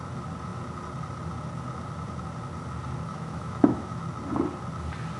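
Steady low background hum, with two short knocks about a second apart near the end as a ceramic bowl and metal spoon are handled over a wooden floor while scooping ice cream.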